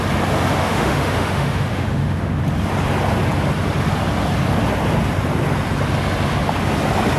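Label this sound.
waves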